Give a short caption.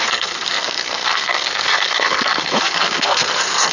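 Old English Sheepdog scrabbling on a tiled floor as it plays with a lemon, its claws clicking and feet scuffing in a rapid, irregular patter.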